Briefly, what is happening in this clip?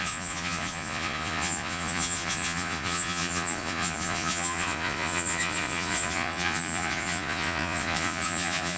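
Komatsu D41PX crawler bulldozer running steadily under load as it pushes red gravel and soil, its diesel engine with the rattle and clatter of its steel tracks.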